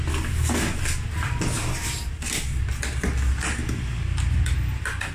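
Cardboard box being handled and closed: a string of scrapes, taps and knocks as the flaps and inner insert are pushed into place, over a steady low hum.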